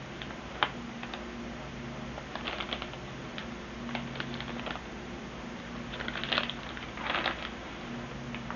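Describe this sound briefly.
Clear plastic bags crinkling and crackling as they are handled, with the plastic model-kit parts on their sprues clicking and rattling inside.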